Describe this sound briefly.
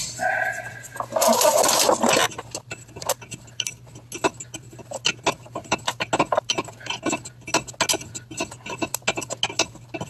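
Small metallic clicks and taps of a wrench working the adjusting nut on a parking brake cable rod, with locking pliers clamped on the rod.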